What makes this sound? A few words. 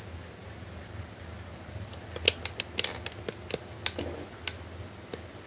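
handling noise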